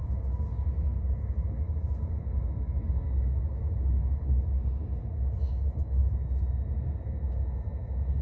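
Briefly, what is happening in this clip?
Steady low rumble of a YHT high-speed train running at speed, heard from inside the passenger car.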